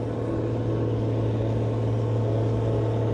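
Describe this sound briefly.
Diesel tractor engine running steadily with a low, even drone.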